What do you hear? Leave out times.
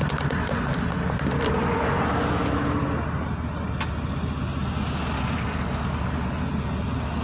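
Steady low rumble of a car engine running.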